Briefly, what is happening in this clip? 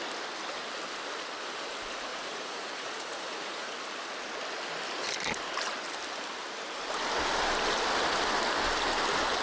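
Steady rushing of a strong river current, the Upper Sacramento running high after rain.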